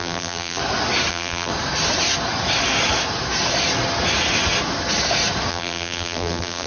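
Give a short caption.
Laizhang MY-1300 automatic die-cutting machine running, its feeder taking sheets of board off the pile: steady mechanical running noise with an even rhythm of short hissing strokes.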